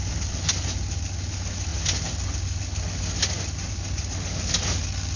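Antique New Holland Model 76 hay baler running under load, its air-cooled Wisconsin V4 engine droning steadily. A sharp click comes about every second and a half.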